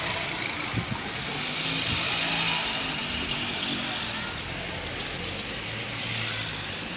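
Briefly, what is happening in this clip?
Busy street.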